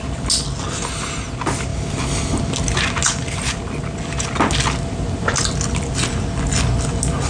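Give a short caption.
Wooden chopsticks clicking and tapping against ceramic bowls and plates in irregular sharp clicks, with the wet chewing and mouth sounds of a person eating.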